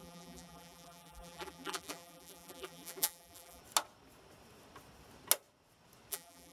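Scattered sharp clicks and taps of a hand screwdriver working a screw in the scooter's plastic rear body panel, with a few louder clicks about three, four and five and a half seconds in.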